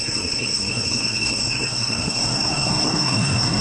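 Steady, high-pitched insect chorus, crickets or cicadas buzzing on three unbroken tones, over a low rumble that swells slightly in the second half.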